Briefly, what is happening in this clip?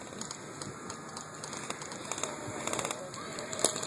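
Skirmish-game guns firing.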